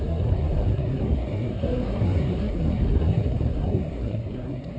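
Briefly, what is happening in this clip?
Wind rushing over an action camera's microphone in flight under a paraglider.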